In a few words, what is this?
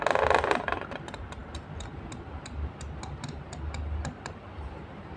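pen on paper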